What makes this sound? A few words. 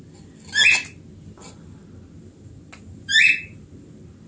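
squeak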